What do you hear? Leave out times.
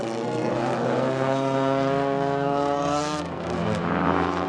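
A pack of small race cars idling on the grid.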